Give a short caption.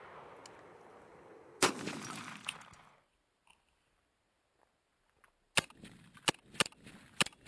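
AR-15 pistol firing Russian steel-cased ammunition.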